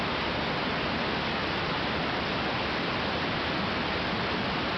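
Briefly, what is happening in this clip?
Steady rushing cockpit noise of a 1946 Aeronca 7AC Champ in flight, engine and airflow blended into an even rush with no distinct engine note.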